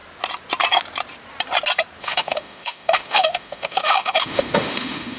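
Thin tin-can sheet metal being bent and pried to widen a cut slot to about 3–4 mm, giving a quick irregular run of sharp metallic clicks and scrapes that stops about four and a half seconds in.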